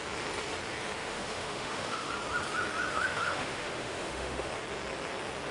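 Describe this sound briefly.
Steady hiss of rain falling on foliage and wet ground.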